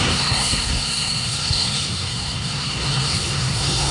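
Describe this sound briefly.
Angle grinder with its disc on a steel box-section tube, a loud hissing grind with a steady high whine.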